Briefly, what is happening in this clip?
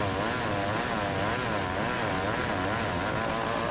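Old two-stroke chainsaw ripping lengthwise through a hard marsawa batu timber beam, the engine running steadily under load, its pitch wavering slightly up and down as the chain bites.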